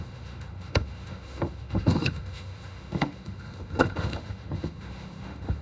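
Sharp plastic clicks and knocks as a screwdriver works loose a compact plastic RV duplex outlet receptacle and it is pulled out of its opening in the van's exterior wall. The clicks are scattered, about one a second, the loudest about a second in and about four seconds in, over a low steady hum.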